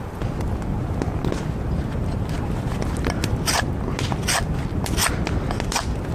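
A large bushcraft knife making short, sharp cutting strokes. They come sparse at first and faster and louder from about halfway through.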